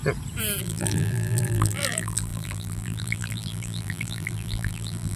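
A short voice-like sound falling in pitch about half a second in, then faint dripping and small wet clicks as hands scoop a mass of wet winged insects out of a bucket of water.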